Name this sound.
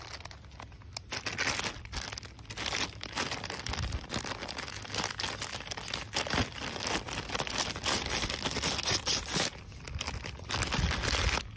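plastic bag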